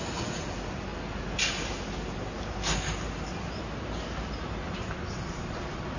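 City street traffic rumbling steadily, with two short sharp clicks a little over a second apart.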